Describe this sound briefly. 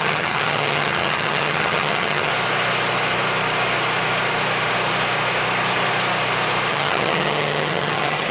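Champion 7000-watt portable generator's gasoline engine running steadily after an electric start, keeping running now that the plugged jet fitting in its carburetor has been cleaned out.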